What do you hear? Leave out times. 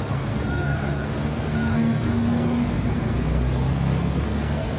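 Heavy rain hissing steadily together with road traffic on a wet road: car and motorbike engines running and passing.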